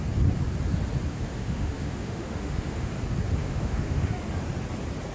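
The Banias waterfall, about ten metres high, pouring into its plunge pool: a steady, dense rush of falling water.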